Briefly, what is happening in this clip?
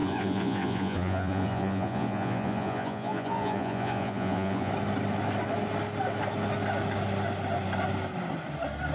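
Caterpillar D6R XL bulldozer's diesel engine working under load.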